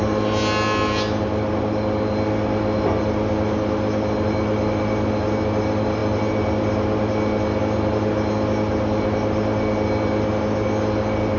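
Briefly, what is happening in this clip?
Spindle moulder and dust extractor running together: a steady, loud motor hum.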